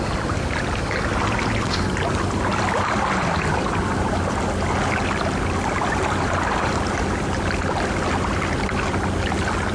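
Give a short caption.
Steady low hum of a boat engine over a faint, even rushing background.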